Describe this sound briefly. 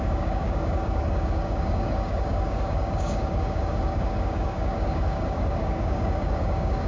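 Diesel-electric locomotive idling: a steady low engine rumble with a hum of several steady tones.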